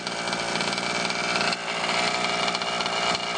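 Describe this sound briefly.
Stroked Zenoah G320 two-stroke single-cylinder engine in a Losi 5T RC truck running steadily through its tuned pipe.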